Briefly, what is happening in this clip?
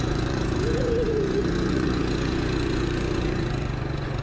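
Small motorcycle engine running steadily, with a constant rush of noise over it.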